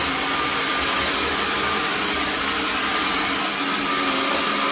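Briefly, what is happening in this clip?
iRobot Roomba s9+ robot vacuum running.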